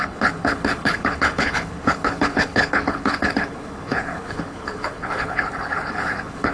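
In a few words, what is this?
computer mouse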